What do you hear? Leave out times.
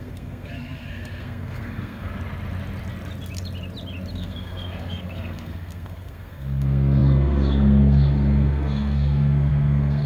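Small birds chirping throughout.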